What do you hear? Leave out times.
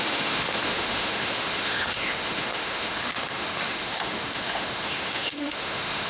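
Outdoor background with a few scattered sharp knocks.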